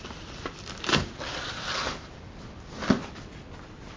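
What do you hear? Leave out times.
Plastic packing wrap and paper rustling and crinkling as they are handled.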